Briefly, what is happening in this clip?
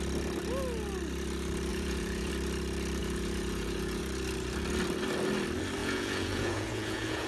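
ATV engine running under way, its pitch rising and falling as the throttle opens and eases, with wind rushing over the microphone.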